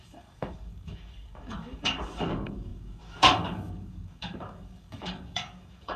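Knocks and clatter inside an empty horse trailer, with one loud bang about three and a half seconds in.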